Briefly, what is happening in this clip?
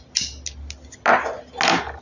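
A few faint clicks.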